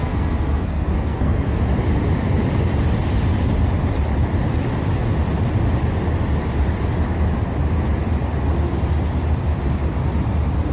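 Sea surf washing against a concrete breakwater and pier, with a steady low rumble of wind on the microphone.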